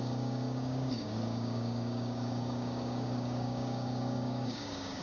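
Tuned turbodiesel engine of a Toyota Innova pulling hard under acceleration, heard from inside the cabin: a steady strong engine drone with a brief dip about a second in, falling away near the end as the throttle eases.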